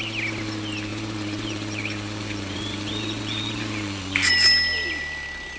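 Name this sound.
birds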